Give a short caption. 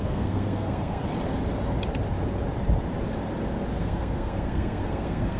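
Steady low rumble and wind buffeting on the microphone from a Specialized Stumpjumper mountain bike being ridden. There are two quick double clicks.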